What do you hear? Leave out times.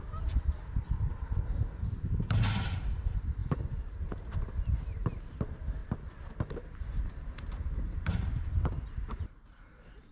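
A basketball being dribbled and bouncing repeatedly, a sharp knock with each bounce, with a few short vocal cries.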